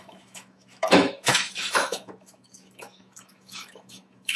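Eating sounds: a string of short, separate wet smacks and clicks from chewing food.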